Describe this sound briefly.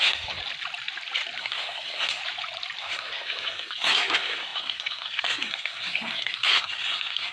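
Stream water trickling steadily over rocks, with four brief thumps along the way.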